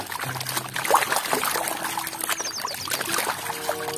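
Muddy, foamy water sloshing and splashing in a plastic basin, and pouring off a plastic toy water gun as it is lifted out.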